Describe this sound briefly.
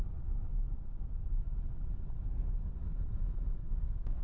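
Pickup truck on the move, heard from inside the cab: a steady, loud, low rumble of road and engine noise.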